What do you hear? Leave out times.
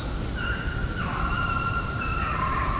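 A pack of deer-chasing hounds baying on a running chase: long, drawn-out bawls from several dogs overlapping one another, with short pauses between bouts.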